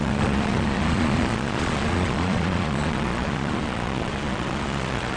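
Street traffic on a wet, slushy road: a light truck's engine hum comes in loud as it passes close at the start and slowly fades, over a steady hiss of tyres on the wet road.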